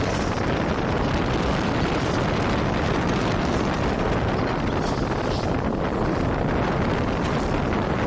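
Steady wind noise buffeting the microphone and road noise from a moving car at cruising speed, even and unbroken throughout.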